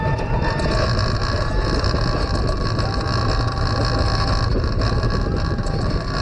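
Roller coaster train running along its track through an inversion, heard from a camera mounted on the train: a loud, steady rumble of the wheels with wind rushing over the microphone. The riders' shouts and laughter rise over it at the start and again near the end.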